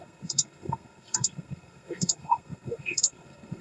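Four faint computer mouse clicks about a second apart, each a quick press-and-release pair.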